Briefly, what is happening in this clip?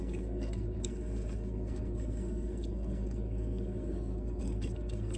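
Steady hum of a car running, heard from inside the cabin, with scattered faint crunches and rustles of tortilla chips being picked from foil trays and chewed.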